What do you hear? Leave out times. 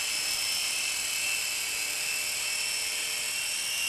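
Small Gen-X RC toy helicopter in flight: its electric motors and spinning rotor blades give a steady high-pitched whine, drifting slightly in pitch as the throttle changes.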